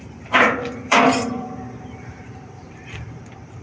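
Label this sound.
metal clank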